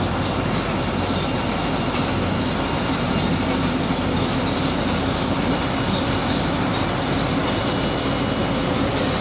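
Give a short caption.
Cabin noise of a PAZ 320414-14 city bus under way: steady engine and road noise.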